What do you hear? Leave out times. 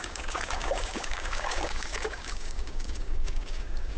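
Hooked brook trout thrashing at the lake surface during the fight: a run of small, irregular splashes and water spatter over a steady low rumble.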